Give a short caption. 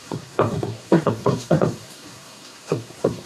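Maida (refined wheat flour) dough being kneaded by hand on a wooden chopping board.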